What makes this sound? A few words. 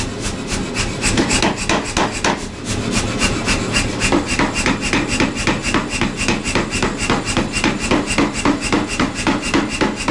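power hammer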